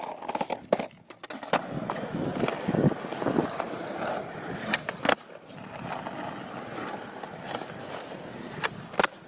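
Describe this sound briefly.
Skateboard wheels rolling over rough asphalt, a steady rumble, cut by sharp wooden cracks of the board's tail popping and landing during flat-ground tricks.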